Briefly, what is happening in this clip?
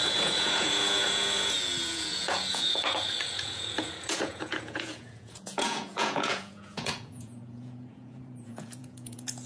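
An electric power tool's motor running steadily.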